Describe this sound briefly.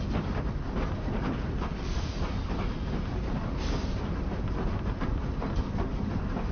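Vintage steam train running along the track: a steady rumble with the clickety-clack of the wheels.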